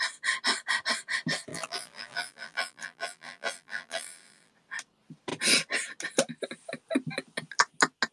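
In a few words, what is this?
computer clicks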